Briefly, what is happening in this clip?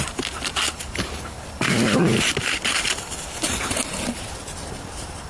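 A husky running on frosty grass: scattered paw-falls and crunches.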